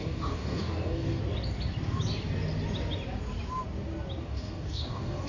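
Small birds chirping over and over in short high notes, above a steady low background rumble of street noise.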